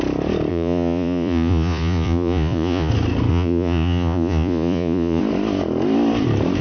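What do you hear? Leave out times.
2022 Yamaha YZ450F's 450 cc single-cylinder four-stroke engine being ridden off-road, its pitch rising and falling constantly with the throttle, with occasional clatter.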